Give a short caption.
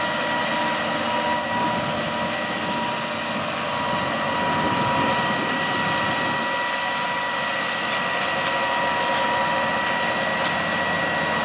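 Case IH Steiger 420 four-wheel-drive tractor pulling a 16-row Kinze 3660 corn planter, the engine running under load with the planter clattering and a steady high whine over it.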